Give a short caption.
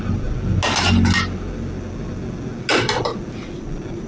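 Dishes and metal kitchen utensils clinking and clattering in about six separate short bursts.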